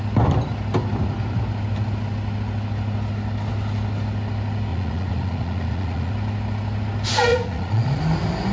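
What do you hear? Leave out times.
International rear-loader garbage truck idling steadily while bins knock against the hopper.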